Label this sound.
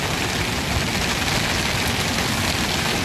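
rain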